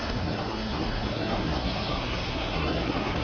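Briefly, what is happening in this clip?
Steady outdoor ambience of continuous running-water noise, with a few faint high bird chirps now and then.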